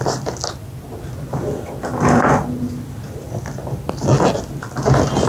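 Thin clear plastic balloon crinkling and rustling in the hands as its neck is worked onto a hand air pump's nozzle. The sound comes as scattered short rustles and clicks, with a louder crinkle about two seconds in and a run of them near the end.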